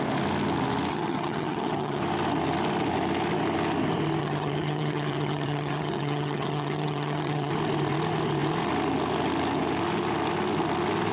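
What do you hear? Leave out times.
Supercharged drag-race engine of a Chevrolet Nova idling loudly and steadily.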